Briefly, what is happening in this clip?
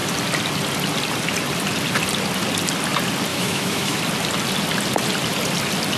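Steady rush of flowing river water, with a few sharp knocks standing out.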